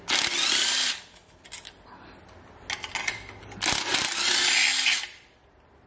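Handheld power tool run twice for about a second each, undoing the 10 mm bolts that hold an EGR cooler to the engine, with clicks of metal on metal between the runs.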